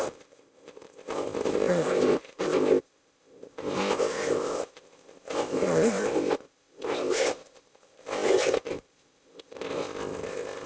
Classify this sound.
Sound effects > Objects / House appliances